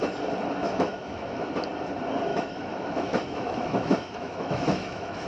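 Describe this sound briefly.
Wheels of a passenger train's last coach running along the track.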